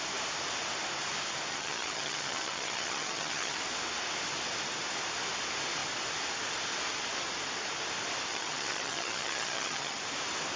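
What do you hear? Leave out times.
Artificial waterfalls pouring into a rock grotto pool: a loud, steady rush of falling water.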